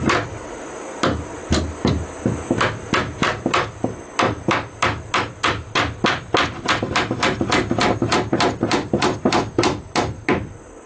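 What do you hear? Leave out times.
Hammer driving nails into wooden wall planks.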